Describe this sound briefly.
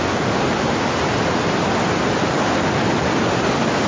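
Ocean surf breaking continuously, a steady wash of white-water noise. Late on, one wave breaks close by and the sound swells briefly louder.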